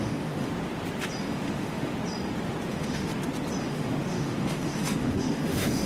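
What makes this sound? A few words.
bird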